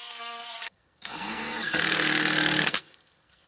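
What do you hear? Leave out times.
Handheld power saw cutting into a wooden tongue-and-groove soffit in two runs.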